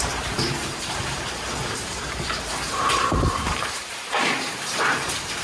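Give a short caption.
Steady rain heard from inside a concrete building, with a few scattered sharp taps.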